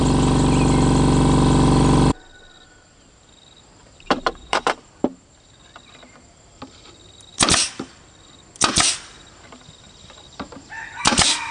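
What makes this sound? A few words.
nail gun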